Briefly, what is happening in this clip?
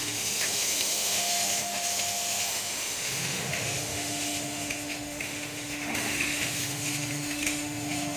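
Water spraying from a garden hose onto a wet tiled floor, a steady hiss.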